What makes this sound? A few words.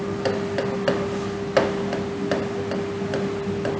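writing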